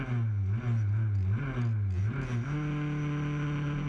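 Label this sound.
kart engine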